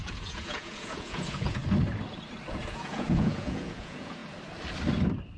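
A canoe being dragged up onto land through dry grass and brush: the hull scrapes and rustles, with heavier knocks about one and a half, three and four and a half seconds in, and stops shortly before the end.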